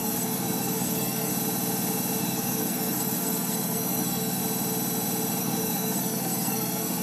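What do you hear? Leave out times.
Samsung Eco Bubble WF70F5E2W2X front-loading washing machine drum spinning at a constant speed in its final 1200 rpm spin: a steady hum and whine that holds its pitch throughout.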